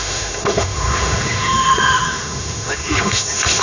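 A single sharp knock about half a second in, then a few lighter clicks near the end. A faint voice calls briefly in between.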